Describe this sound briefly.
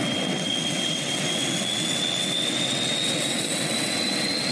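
Turbomeca gas-turbine engine of a jet-powered Daihatsu Mira running.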